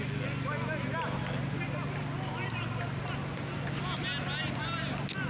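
Distant shouts and calls of players across a soccer field over a steady low hum, with one sharp knock near the end.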